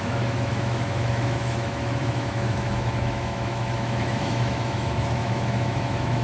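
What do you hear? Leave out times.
Steady low machine hum.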